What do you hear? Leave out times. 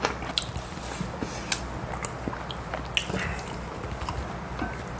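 Close-miked eating: steady chewing and biting of lettuce-wrapped raw fish, with many small wet mouth clicks. Now and then a sharper click comes from metal chopsticks or a spoon touching the dishes.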